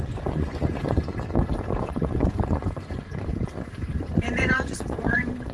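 Wind rumbling and buffeting on the microphone over water noise aboard a pontoon boat, with a brief high-pitched sound about four seconds in.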